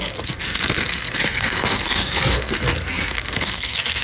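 Clear plastic shrink-wrap being peeled off a DVD case and crumpled in the hand: a continuous crackle of many small crinkles.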